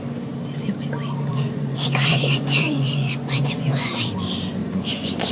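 Hushed whispering voices, with hissy whispered syllables coming thickly in the second half.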